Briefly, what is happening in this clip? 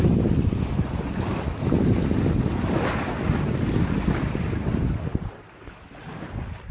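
Water washing and splashing along a boat's hull, with wind buffeting the microphone.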